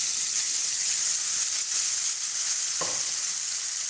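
Cooked toor dal and tomatoes being poured into hot oil tempering in a nonstick pan, sizzling steadily with a high hiss. A light knock about three seconds in.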